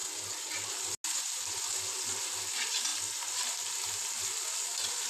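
Sliced onions with chopped green chilli and garlic-ginger sizzling steadily in oil in an aluminium pot while a spoon stirs them. The sound drops out for an instant just under a second in.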